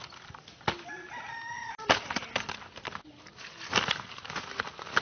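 Live climbing perch slapping and flopping as they are tipped from a bamboo basket onto a banana leaf: a run of sharp slaps, loudest about two seconds in and again around four seconds. A rooster crows in the background about a second in.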